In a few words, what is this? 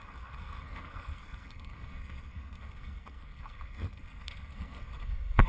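sailboat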